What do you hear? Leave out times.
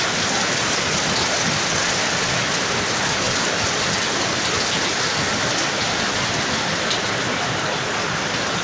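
Heavy rain pouring down steadily onto trees and foliage, an even, unbroken hiss.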